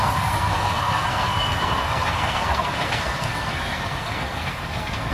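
Express passenger train's coaches and wheels running on the rails as the train moves away, its rumble slowly fading.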